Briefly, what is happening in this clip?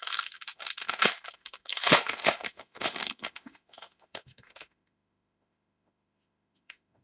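Foil wrapper of a trading-card pack being torn open and crinkled by hand.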